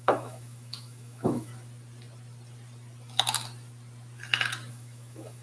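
Crunching bites into a raw green vegetable stick: two short, crisp bursts of crunching about three and four seconds in, after two softer clicks earlier on. A steady low hum runs underneath.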